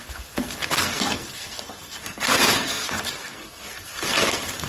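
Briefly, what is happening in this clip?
Puppies playing in crumpled brown packing paper: the paper crinkles and rustles in irregular spurts, with thumps and paw steps on a hard floor.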